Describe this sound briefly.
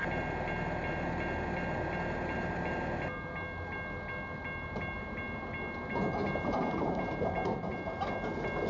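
Double-stack intermodal freight train rolling slowly past close by: the steady rumble of container cars with wheels clacking over rail joints, and a steady high tone over the first part.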